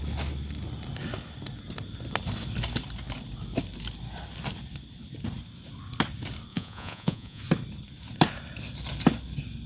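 Small wood fire with jackfruit seeds roasting in its embers: irregular sharp pops and crackles over a faint rustle, two louder pops a little after the middle.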